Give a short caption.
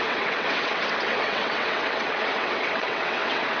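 Spring water poured from a bowl over a person's bent head, splashing and pattering steadily onto the ground.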